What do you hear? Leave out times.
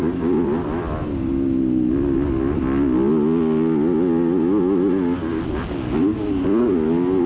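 Yamaha YZ250F four-stroke motocross engine heard from on the bike at racing speed, its pitch rising and falling over and over as the rider opens and shuts the throttle and shifts through the gears, with wind and dirt rush underneath.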